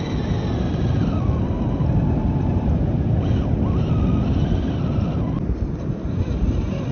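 Electric motors and gearboxes of scale RC crawler trucks whining, the pitch rising and falling with the throttle, over a steady low rumble.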